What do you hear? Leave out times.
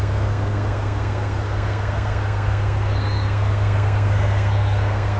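GippsAero GA8-TC320 Airvan's turbocharged six-cylinder Lycoming piston engine and propeller running steadily at low power while the aircraft taxis.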